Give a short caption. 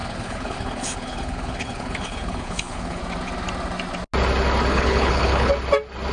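Sinotruk concrete mixer truck's engine and drum drive running steadily.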